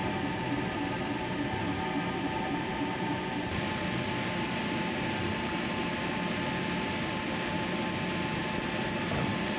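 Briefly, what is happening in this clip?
Toilet-paper converting line running: motors, drives and rollers make a steady machine drone with several constant tones.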